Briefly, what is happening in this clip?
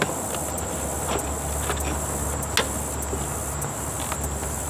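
Sharp clicks of locking hose-clamp pliers and a spring hose clamp as a small rubber hose on a car's top-mount intercooler is worked loose by hand.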